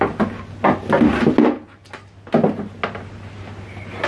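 Short knocks and clunks of a flat-screen TV and its cables being handled and shifted on a tabletop, the loudest about one and a half seconds in, with a brief silence near the middle.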